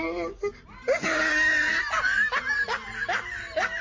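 A person laughing hard in a rapid string of high-pitched laughs, starting about a second in.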